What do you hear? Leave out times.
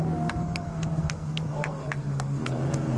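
Small stock-car engines running on a dirt oval during a race: a steady drone with revs rising and falling as the cars pass.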